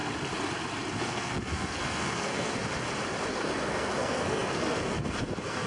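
Sea water rushing and breaking along the hull of a sailing yacht under way in rough seas, mixed with wind buffeting the microphone: a steady loud rush.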